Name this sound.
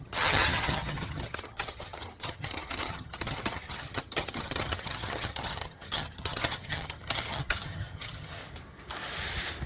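factory machinery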